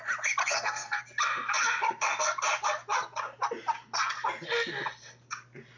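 People laughing uncontrollably in breathy, giggling bursts that die down near the end, over a steady low hum.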